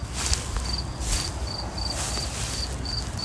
Soundscapes > Nature
Footsteeps on grass and crickets
Date and Time: 16/05/2015 21h08 Venue: Moreira do Lima, Ponte do Lima Sound type: Sound signal – Recorded with the purpose of capturing footsteps on the grass - background sounds characteristic of the natural environment. Type of microphone used: Iphone 14 omnidirectional internal microphone (Dicafone was the application used) Distance from sound sources: I recorded with my phone in my hands while walking, so 1 meter approximately
night, crickets, nature, steeps